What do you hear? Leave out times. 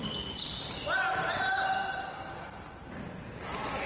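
Indoor basketball game echoing in a large sports hall: players' voices and shouts over the ball bouncing on the wooden court.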